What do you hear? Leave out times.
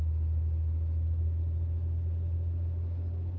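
A Denning Phoenix low-floor bus's Caterpillar diesel drivetrain running under way, heard from inside the passenger cabin as a deep, steady rumble.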